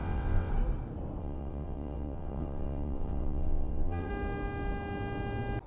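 Car horn sounded in one long, steady blast of nearly two seconds over the low rumble of a moving car's road and engine noise, then cut off abruptly.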